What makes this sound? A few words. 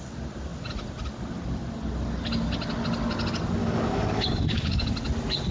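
bulbul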